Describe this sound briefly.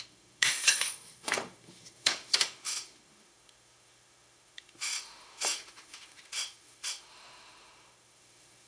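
Steel fret wire being worked on a cigar box guitar fretboard and snipped off with nippers.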